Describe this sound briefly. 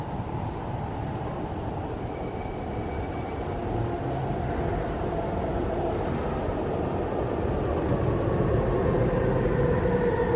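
An SMRT C151 metro train pulling into an underground station.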